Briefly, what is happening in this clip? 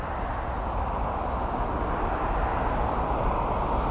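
Aircraft engine roar at the airport, growing steadily louder.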